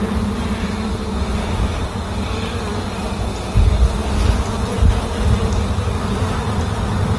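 A colony of honey bees buzzing steadily on a frame of freshly built comb lifted from a swarm trap, with a couple of brief low thumps about four and five seconds in.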